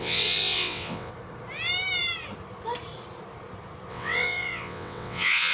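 Persian cat meowing four times, each call rising then falling in pitch. The last one is the loudest and harshest.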